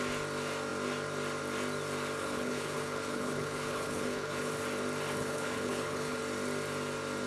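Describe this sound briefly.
Ruris Pro Power Jet 1900 pressure washer's induction motor and pump running while spraying foam through the multijet lance.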